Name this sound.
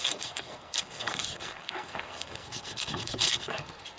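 knife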